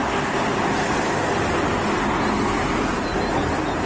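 Minibus driving along a street: steady engine and road noise, with traffic in the background.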